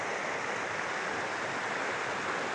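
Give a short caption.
Muddy floodwater rushing along a rain-swollen creek, a steady, dense rush of water that grows slowly louder.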